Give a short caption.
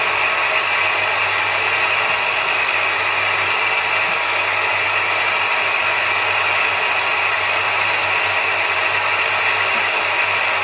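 Electric bench grinder running steadily, a bacan agate stone held against its spinning polishing wheel. A constant motor hum under a steady high-pitched whir.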